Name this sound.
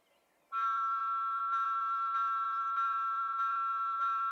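train horn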